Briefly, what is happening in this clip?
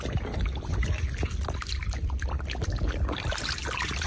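Shallow water trickling through a muddy ditch.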